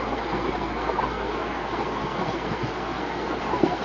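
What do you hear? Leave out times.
Shallow rocky stream, water flowing and splashing steadily over stones.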